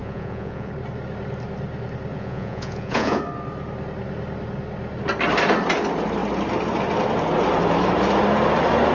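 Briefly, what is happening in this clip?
A tractor engine runs steadily while pulling a Rhino TS10 flex-wing rotary mower. After a drop in level and a couple of short clicks.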